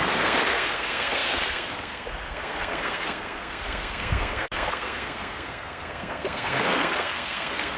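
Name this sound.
sea waves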